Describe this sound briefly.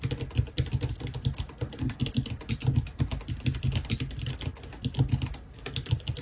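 Fast, continuous typing on a Ferris Sweep 34-key split keyboard, at about 77 words per minute.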